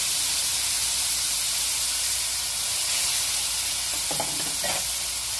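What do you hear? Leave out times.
A metal spoon scraping and knocking around a pot as curry powder and garlic fry in oil.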